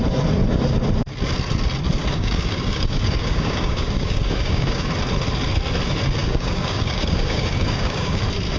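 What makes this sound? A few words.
boat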